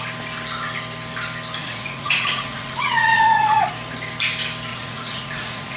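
Domestic cat meowing once: a single call about a second long that holds its pitch and drops at the end. A short knock comes just before it and another just after.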